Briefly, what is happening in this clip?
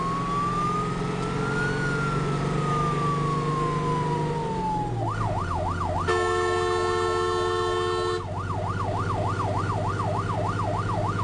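Fire engine's siren running through its modes: a slow rising and falling wail.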